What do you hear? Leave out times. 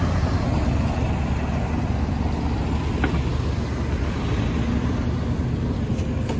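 City street traffic: a transit bus's engine running as it pulls away through the intersection, with cars passing, a steady low rumble.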